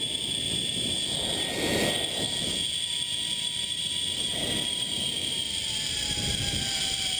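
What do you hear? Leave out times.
Zipline trolley pulleys running along a steel cable.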